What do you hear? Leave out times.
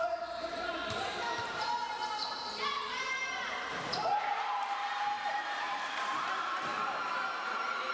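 A live basketball game in a large gym: the ball bouncing on the court as players dribble, with players and spectators shouting throughout.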